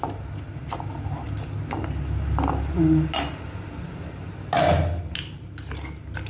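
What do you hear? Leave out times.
Irregular clinks and knocks of a bowl and tongs against a metal cooking pot as pork bones are tipped into the water and moved about.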